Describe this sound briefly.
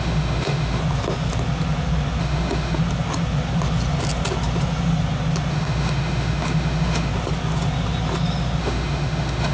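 Scattered, irregular small clicks and snaps as a knife blade cuts through the old welt stitching of a Goodyear-welted shoe to free the welt.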